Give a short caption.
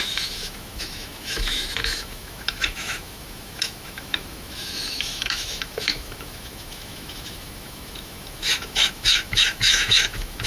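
Small metal clicks, taps and scraping as AR-15 parts are handled: the buffer tube being threaded into the lower receiver and the castle nut and end plate turned on it by hand.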